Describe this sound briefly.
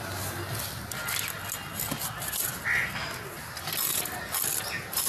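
Climbing perch being cleaned by hand, coated in ash and scraped against a curved boti blade to take off the scales: irregular sharp scrapes and clicks.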